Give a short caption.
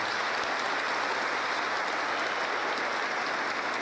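Congregation applauding.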